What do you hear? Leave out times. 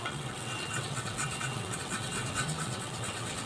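A motor running steadily, a low even drone.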